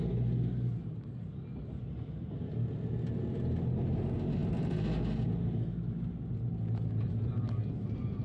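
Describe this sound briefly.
A motor vehicle's engine running steadily while driving along a road, with road and wind noise.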